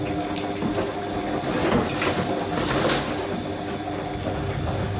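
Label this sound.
leaves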